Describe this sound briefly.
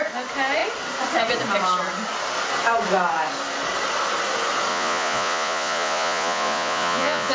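A hair dryer running steadily.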